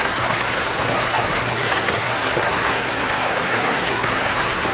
Sur une pierre dans le lit du Sierroz au plus bas.
France métropolitaine, France